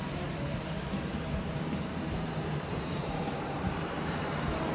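Aerosol spray paint can spraying: a steady hiss as the paint mist is swept across a wooden cabinet door.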